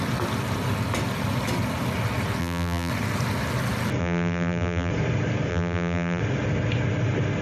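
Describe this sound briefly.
Diced tomato and chilli sizzling in oil in a nonstick frying pan.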